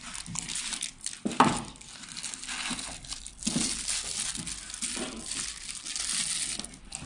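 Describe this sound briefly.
Clear plastic bags crinkling and rustling as they are handled, in uneven bursts.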